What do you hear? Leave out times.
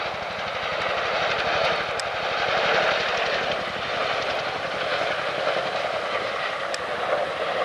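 Chinook tandem-rotor helicopter flying low.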